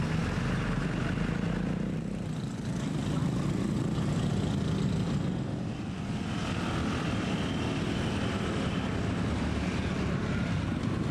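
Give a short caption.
Light diesel trucks and a stream of motorcycles running past at close range: a continuous mix of engine noise.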